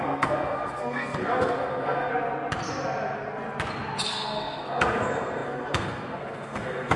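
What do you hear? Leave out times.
A basketball bouncing on a gym floor again and again, mixed with players' shouts and chatter that echo in the large hall.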